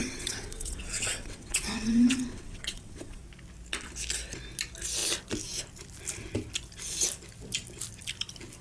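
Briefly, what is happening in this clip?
Close-miked chewing and wet mouth sounds of someone eating by hand, with many small clicks and clinks of fingers and food against a metal plate and a glass bowl.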